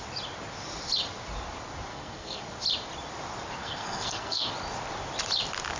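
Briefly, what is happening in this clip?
Small birds chirping repeatedly outdoors.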